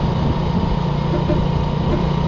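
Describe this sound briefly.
Small motorbike's engine running at an even, steady speed while riding, with road and wind noise.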